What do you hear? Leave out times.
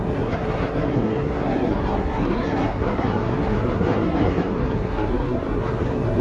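Loud, steady wind rush on the microphone of a moving Honda Bros 150 motorcycle, with its single-cylinder engine running underneath.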